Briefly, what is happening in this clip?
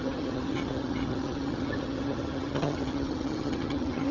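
Excavator running steadily under load while it digs and lifts soil.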